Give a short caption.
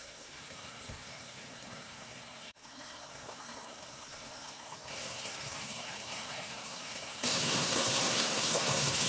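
Small rocky stream trickling steadily.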